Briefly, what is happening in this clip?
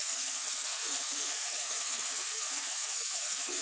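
Boiled moong dal sizzling as it fries in oil with tomatoes and spices in a non-stick wok, stirred and scraped with a wooden spatula.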